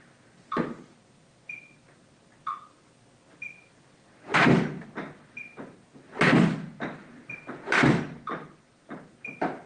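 Smartphone metronome app beating a two-beat pattern, a higher and a lower beep alternating about once a second. A full golf swing off a hitting mat into an indoor screen makes three loud thuds about a second and a half apart near the middle, the loudest sounds here.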